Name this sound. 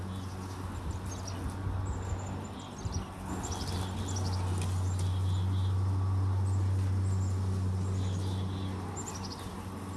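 lawn mower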